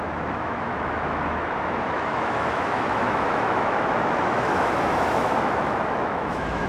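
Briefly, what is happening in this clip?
City road traffic.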